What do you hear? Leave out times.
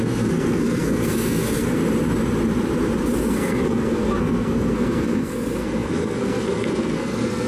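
SEPTA Silverliner IV electric multiple-unit commuter train running past at close range: a steady rumble of wheels on rail with a steady hum from the train.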